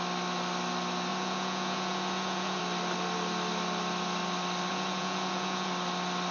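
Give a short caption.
Electric slide-out motors of a 2014 Newmar Dutch Star motorhome running with a steady buzzing whine as the full-wall slide moves, the motors just retimed and reprogrammed to cure a slide that would not close properly.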